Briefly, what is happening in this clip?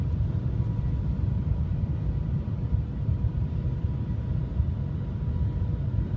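Shanghai Transrapid maglev train running, heard from inside the passenger cabin.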